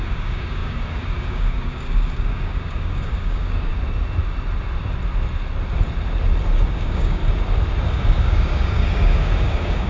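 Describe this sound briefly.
Motorcycle riding in traffic: a steady rush of wind and engine noise with deep rumble, growing gradually louder through the clip.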